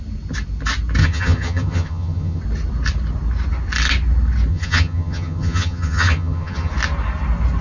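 Dried masking fluid being rubbed off watercolour paper by hand: faint, irregular scratchy rubbing strokes.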